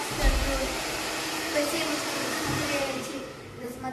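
Handheld hair dryer blowing steadily as hair is brushed through with a round brush; its rushing air drops away about three seconds in.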